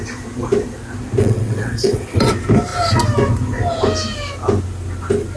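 A sharp click about two and a half seconds in, then two faint pitched calls from a pet, each falling in pitch.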